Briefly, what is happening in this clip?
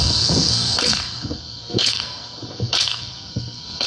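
KWA ATP gas blowback airsoft pistol fired in semi-auto.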